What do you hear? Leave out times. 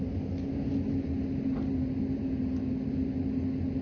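Hyundai crawler excavator's diesel engine running steadily under working load, a constant drone with a strong steady hum, while the bucket digs into the hillside; a few faint knocks stand out here and there.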